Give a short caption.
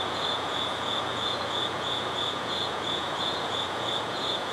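Crickets chirping in a steady, evenly pulsing high trill over a constant background hiss.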